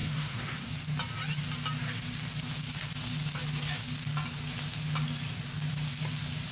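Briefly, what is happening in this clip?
Beef sirloin searing and sizzling on a teppanyaki iron griddle, with scattered clicks and scrapes of metal spatulas on the plate.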